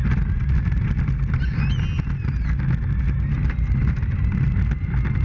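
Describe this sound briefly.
Child's battery-powered ride-on toy tractor driving along, picked up by a camera fixed to its hood.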